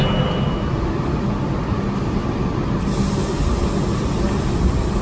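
R42 subway train, a steady low hum and rumble. About three seconds in, the sound changes to the train at an open-air elevated platform, with more hiss.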